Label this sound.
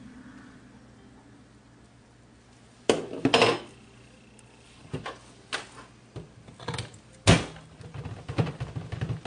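stick blender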